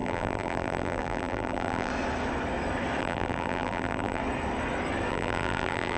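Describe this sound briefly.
A 1:40 RC model catamaran ferry's motors running under way, their whine rising and falling in pitch several times as the throttle changes, over a constant high whine and water noise.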